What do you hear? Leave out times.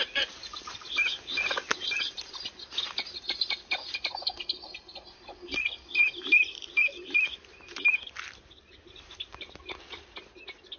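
Ducks calling.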